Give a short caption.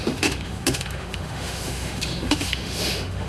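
Close-up eating sounds: chewing with many short wet mouth clicks and smacks, over a steady low rumble.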